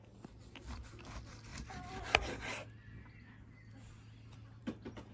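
Knife sawing through a smoked picanha steak on a wooden chopping board, a soft rasping drag, with one sharp tap about two seconds in.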